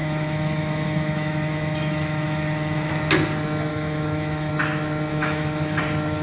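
Steady electrical mains hum, a low buzzing drone made of several steady pitches. One sharp click comes about three and a half seconds in, and a few faint clicks follow near the end as the oscilloscope's rotary volts/div switch is turned.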